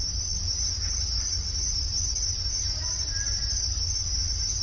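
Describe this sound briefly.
Night-time field recording from a recorder left in a wooded tree line: a steady, high, rapidly pulsing insect chorus over a low hum, with a few faint short calls now and then.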